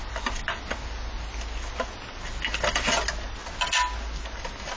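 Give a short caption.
A marten's claws clicking and scratching on an aluminium step ladder and tree bark as it climbs: scattered light ticks and scrapes.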